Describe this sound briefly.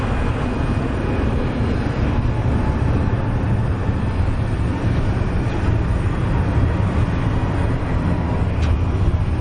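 Twin rear-mounted turbofan engines of a Bombardier CRJ900 at takeoff power during the takeoff roll.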